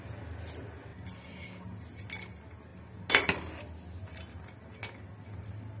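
Metal tongs clinking and knocking against the kadhai while stirring noodles in boiling water: a few sharp, separate knocks, the loudest about three seconds in.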